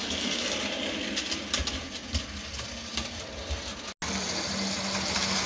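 Model railway locomotive running on the layout track: a steady electric motor hum with a few soft knocks from the wheels on the track. About four seconds in the sound breaks off for an instant and comes back as a steadier, more even hum.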